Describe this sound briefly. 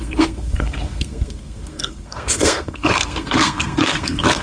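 Close-miked eating sounds: wet, sticky chewing of spicy stir-fried small octopus in thick sauce, with many small mouth clicks and a few short pauses.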